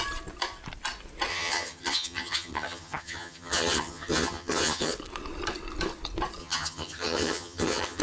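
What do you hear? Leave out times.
Close-miked eating sounds.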